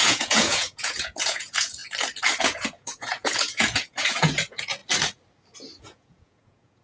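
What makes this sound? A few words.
card wrapper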